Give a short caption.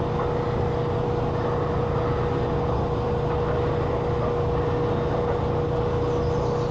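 Steady machine hum: one constant mid-pitched tone over an even rushing noise and a low drone, unchanging throughout.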